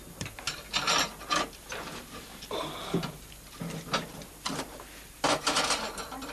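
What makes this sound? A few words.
wood stove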